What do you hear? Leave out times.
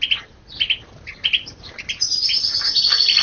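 European goldfinches twittering and singing.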